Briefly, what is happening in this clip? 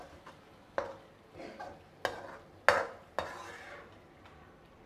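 A perforated metal spatula scraping and clanking against a metal wok while a wet sauce is stirred.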